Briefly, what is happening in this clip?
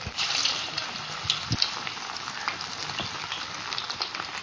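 Besan-coated marinated fish pieces sizzling as they go one by one into hot oil in a kadai.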